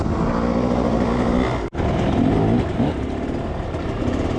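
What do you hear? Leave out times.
Enduro motorcycle engine running under load and revving up and down over and over, its pitch rising and falling in quick surges.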